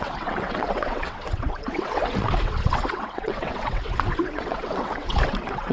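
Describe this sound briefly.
Kayak paddles dipping and splashing in calm river water as the boats move along.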